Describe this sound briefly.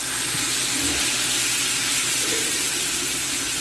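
Strip steaks sizzling steadily in hot oil in a sauté pan, just turned over.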